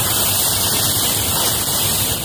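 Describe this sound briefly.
Ripe rice stalks being cut by hand with a sickle.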